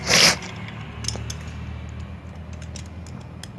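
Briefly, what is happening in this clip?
Light clicks and taps of small tools and phone parts being handled.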